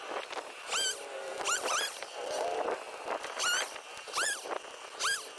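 An animal giving about eight short, high-pitched calls, each rising and then falling in pitch, coming faster toward the end.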